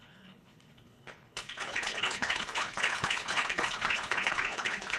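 Audience applause, many hands clapping at once. It breaks out about one and a half seconds in after a short lull.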